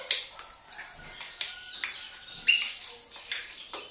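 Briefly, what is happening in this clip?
A metal spoon stirring batter in a bowl, scraping and clinking irregularly against the sides.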